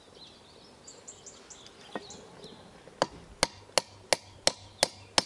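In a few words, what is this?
knife on wood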